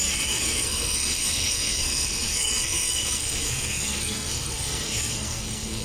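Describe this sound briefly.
Amtrak passenger train standing at a station platform, its GE Genesis diesel locomotive running with a steady low rumble under a constant high hiss.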